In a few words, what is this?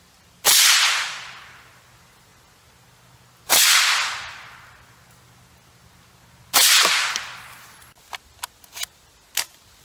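rifle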